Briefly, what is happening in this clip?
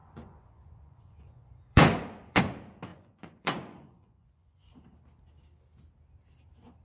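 A hammer striking metal siding on a pole barn gable.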